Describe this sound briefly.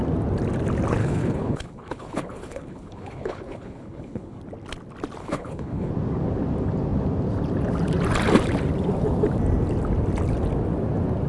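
Water noise: a rushing, rumbling haze with a few sharp clicks.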